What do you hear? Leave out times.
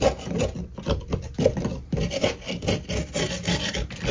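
A long metal tool scraping caked dust and grime off the inside of a rusted sheet-metal bathroom ceiling exhaust fan housing. It goes in rapid, uneven rasping strokes.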